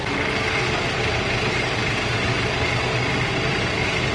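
Steady low machine hum over a constant hiss.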